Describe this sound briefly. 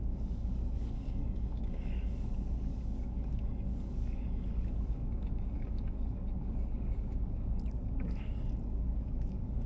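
A man chewing a fried steak biscuit, with faint mouth sounds now and then over a steady low hum in a car's cabin.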